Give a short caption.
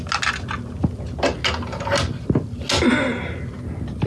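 Small clicks and taps of a diecast stock-car model being handled and set down.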